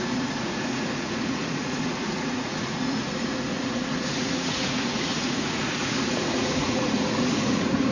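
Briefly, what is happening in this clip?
Mitsubishi FX10 wire EDM's dielectric water system running: a steady hum of pump and chiller with water running through the filters.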